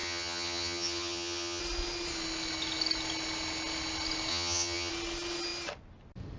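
Cordless drill driver running at a steady speed, drilling a pilot hole into the wood of a pallet wall overhead; the motor's whine holds one pitch and cuts off abruptly about five and a half seconds in.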